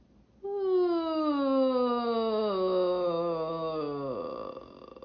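A woman's voice sounding a relaxed downward siren, a vocal exercise for lowering the larynx. About half a second in she starts in the middle of her range and glides smoothly and slowly down to low notes, then fades out in a few uneven pulses near the end.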